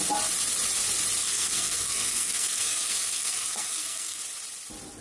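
Spice-marinated singi (stinging catfish) and koi fish sizzling as they fry in hot oil in a kadai while being sautéed in their masala. A steady frying hiss that fades out over the last second or so.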